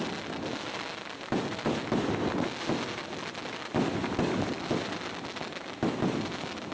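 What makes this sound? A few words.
firecrackers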